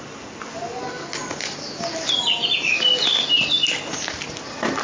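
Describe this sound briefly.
Small birds chirping in short repeated high notes.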